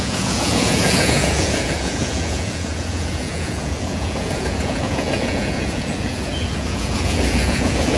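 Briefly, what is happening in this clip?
A Union Pacific manifest freight train's mixed cars (boxcars, covered hoppers, tank car) rolling past: a steady rumble of steel wheels on the rails with clickety-clack over the rail joints.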